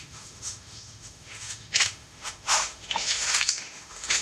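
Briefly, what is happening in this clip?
Dry fallen leaves crunching and rustling underfoot in irregular crackly bursts as a monkey walks over thick leaf litter.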